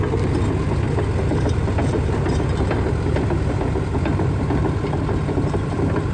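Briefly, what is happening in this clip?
2014 Cat D6N XL crawler dozer's six-cylinder diesel running as the machine drives, its steel tracks clattering.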